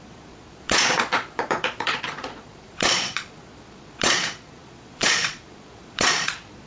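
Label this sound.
airsoft pistol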